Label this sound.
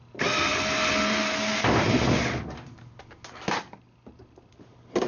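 cordless drill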